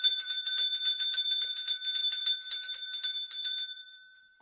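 Puja hand bell (ghanti) rung rapidly, about six strokes a second, with a clear ringing tone. The strokes stop about four seconds in and the ringing dies away.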